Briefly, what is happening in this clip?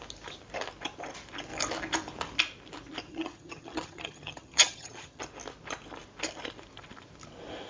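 Close-miked chewing of crunchy shredded green papaya salad.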